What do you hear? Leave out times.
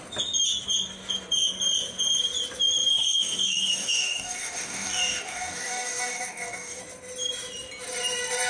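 Freight cars rolling slowly past, their steel wheels squealing against the rails over a low rumble.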